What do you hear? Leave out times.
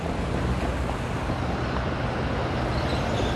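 Road traffic passing on a busy street.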